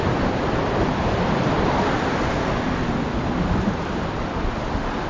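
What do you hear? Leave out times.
Sea water washing and breaking at the shoreline, with uneven gusts of wind rumbling on the microphone.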